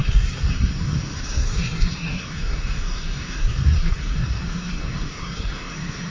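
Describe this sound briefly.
Outdoor countryside ambience: several birds calling and chirping on and off, with short repeated notes, trills and quick sweeping calls, over a steady high insect drone.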